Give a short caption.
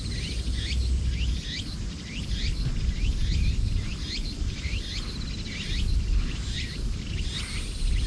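Outdoor ambience: wind rumbling on the microphone.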